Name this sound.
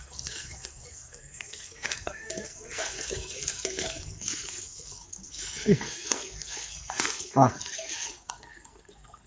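vegetation rustling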